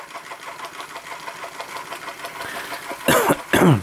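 Small 1950s Linemar tinplate toy steam engine running steadily, with a fast, even, light mechanical beat. Two short coughs break in near the end.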